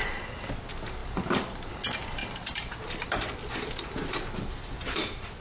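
Hands working in a car's engine bay, connecting a small hose: scattered light clicks and taps at an irregular pace, the sharpest about one and a half seconds in and again near the end.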